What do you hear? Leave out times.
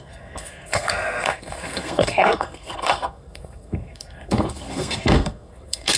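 Makeup cases and tools being handled and put down: a series of irregular clicks and knocks.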